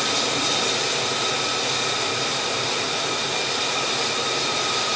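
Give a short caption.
F-35C's Pratt & Whitney F135 jet engine running at low power on the flight deck, a steady rush of air with a high turbine whine.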